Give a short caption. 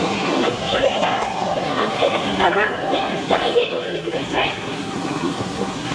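Steady machine hum of escalators in an underground railway station.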